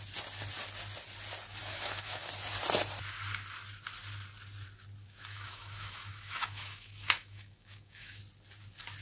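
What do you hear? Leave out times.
Clear plastic disposable gloves crinkling and rustling as gloved hands fold and crease a sheet of origami paper, with scattered sharper crackles and paper snaps. A faint steady low hum runs underneath.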